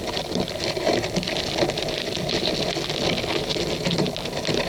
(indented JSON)
{
  "title": "Lithuania, Nuodeguliai, ants on the stump",
  "date": "2011-07-29 13:20:00",
  "description": "Old village cemetery, some half rotten birch inn the middle of it. And the anthill at the birch. I placed contact mics and so here are ants walking through on wood and wind playing",
  "latitude": "55.57",
  "longitude": "25.74",
  "timezone": "Europe/Vilnius"
}